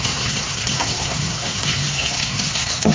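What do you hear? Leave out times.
Kitchen tap running steadily into a stainless steel sink, splashing over a microwave turntable spinner.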